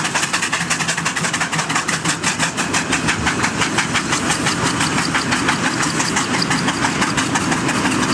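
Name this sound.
steam traction engine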